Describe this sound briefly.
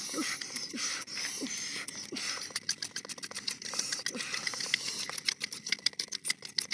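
Hand food preparation: knives cutting and peeling vegetables and a wooden pestle working in a wooden mortar, making a dense run of small clicks, taps and scrapes.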